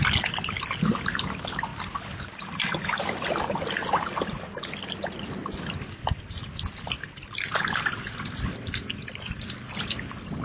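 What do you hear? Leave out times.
Small waves lapping and splashing against a rocky lake shore, with scattered irregular clicks and ticks.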